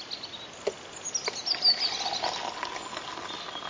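A small songbird singing a quick descending trill, loudest near the middle. Under it come a few light clicks and clinks of a metal mess tin being lifted and tilted to pour coffee.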